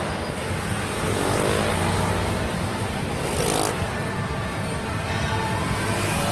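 Motor scooters passing, their engines gliding in pitch, over a steady low rumble. A short burst of noise comes about three and a half seconds in.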